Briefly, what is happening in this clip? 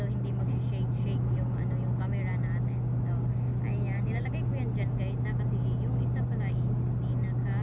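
Steady low drone of road and engine noise inside a moving car's cabin, running evenly throughout.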